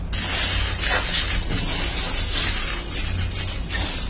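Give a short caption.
Aluminium foil crinkling as hands crimp it around the rim of a bowl, in uneven bouts with two short pauses.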